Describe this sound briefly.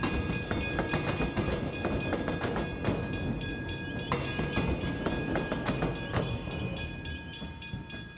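Electric suburban train running through a level crossing, its wheels rumbling and clattering over the rail joints.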